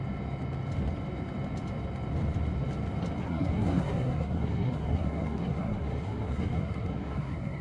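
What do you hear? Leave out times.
Caterpillar C13 ACERT inline-six diesel of a 2007 MCI D4500CL coach, heard from on board.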